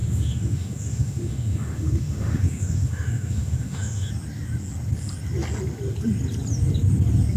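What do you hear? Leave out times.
Low rumble of wind on the microphone.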